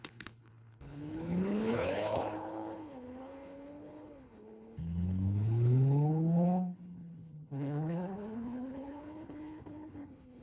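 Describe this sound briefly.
Several cars accelerating hard one after another, engines revving up and dropping back repeatedly as they pull away.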